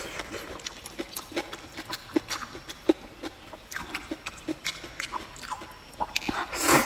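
Close-up mouth sounds of a person eating spicy stir-fried rice noodles: chewing and lip-smacking as a string of small wet clicks, then a longer slurp of noodles near the end.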